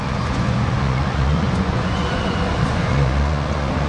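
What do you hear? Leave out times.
An engine idling steadily as a low, even hum.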